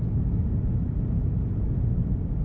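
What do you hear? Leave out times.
Steady low rumble of a car being driven at road speed, engine and tyre noise heard from inside the cabin.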